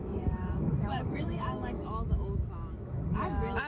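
Speech: women talking in conversation, over a steady low background rumble.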